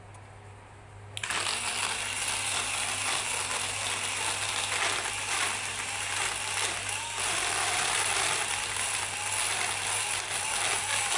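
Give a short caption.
EMD portable USB rechargeable blender running, its small motor whirring while the blades smash ice cubes, which clatter and rattle against the jar.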